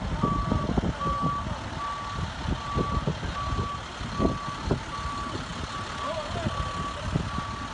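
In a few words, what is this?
reversing alarm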